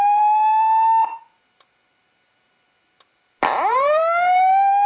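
Simplex 2902-9732 LifeAlarm fire alarm speaker sounding the slow-whoop evacuation tone between voice evacuation messages: a loud sweep rising from low to high pitch over about two seconds. One whoop ends about one and a half seconds in, and after a short gap the next starts about three and a half seconds in.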